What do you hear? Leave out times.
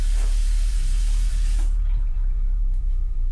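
A loud, steady low hum with the hiss of a bathroom tap running over it.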